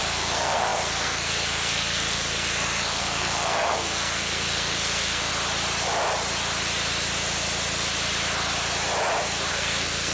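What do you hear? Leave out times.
Simpson PowerShot 3700 PSI gas pressure washer with a Honda engine running steadily at full throttle while its wand blasts a jet of water onto brick.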